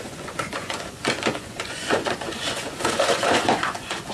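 A white cardboard See's Candies box being handled and opened by hand: irregular scratching, rustling and tearing of the packaging, busiest about three seconds in.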